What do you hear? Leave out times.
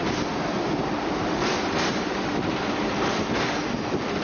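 Street tram running along its rails, heard from on board, with a steady loud rumble and rattle and a few sharp clicks of the wheels over rail joints.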